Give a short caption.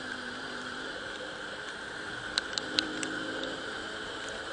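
Euro Rapido 110 scooter's small single-cylinder engine running at a steady riding speed.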